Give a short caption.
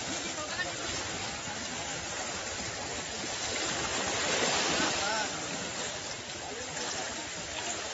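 Shallow seawater sloshing and lapping around people wading, under a steady outdoor wash of noise and faint voices.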